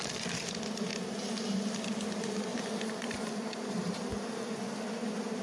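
Asian honey bee (Apis cerana) colony buzzing steadily on the combs of an opened wooden hive box, a low, even hum, with scattered light clicks over it.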